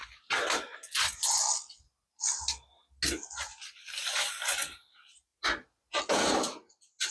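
Scrapes, rustles and knocks of hands handling gloves, tools and the car body, in short irregular bursts about a second apart, ending with the camera being handled.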